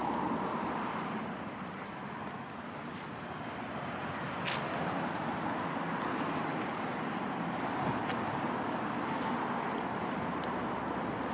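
Steady road traffic: a continuous rush of passing cars' tyres and engines, swelling a little partway through, with two brief clicks in the middle.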